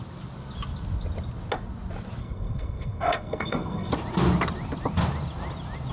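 Hands fitting the rubber spark plug boot cap onto the spark plug of a Vespa LX scooter engine, making plastic clicks and scrapes: one sharp click about one and a half seconds in, then a cluster of clicks and rubbing near the middle as the cap is pushed home.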